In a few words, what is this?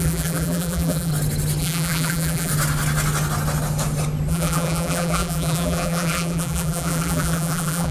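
pencil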